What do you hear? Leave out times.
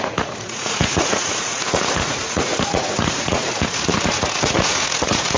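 Consumer fireworks finale.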